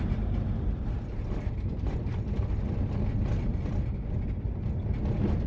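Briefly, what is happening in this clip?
A vehicle driving at road speed: steady engine and road noise, heaviest in the low end, with no breaks.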